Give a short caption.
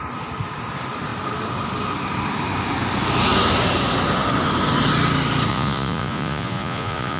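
Motor traffic passing on an asphalt road.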